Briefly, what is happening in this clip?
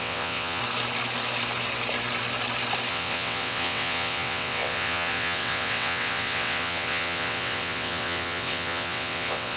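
Thick-cut bacon sizzling in a frying pan: a steady hiss with scattered small pops and crackles.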